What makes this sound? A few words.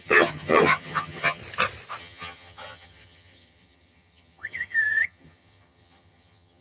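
dog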